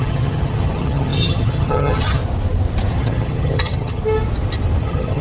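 Roadside traffic: a steady low rumble with short car horn toots, a couple near the middle and another one later, and a few light clicks.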